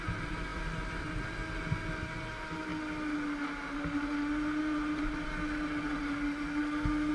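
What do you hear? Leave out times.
Go-kart running laps, heard from a camera mounted on the kart: a steady drive hum whose pitch dips briefly several times.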